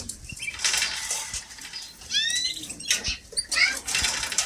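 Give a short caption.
Caged canaries and a goldfinch fluttering and hopping about their wire cages, with many small clicks and rustles.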